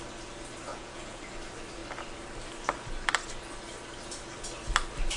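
A hand roller rolling out a stack of polymer clay on a work surface: a soft, steady rolling and squishing noise, with a few sharp clicks in the second half.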